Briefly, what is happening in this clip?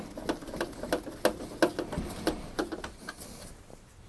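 Screws being driven into the printer's plastic case panels with a screwdriver: a run of small, faint clicks and ticks.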